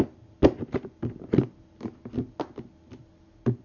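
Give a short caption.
A clear plastic food container being handled and its lid pressed on and snapped shut: a few light taps.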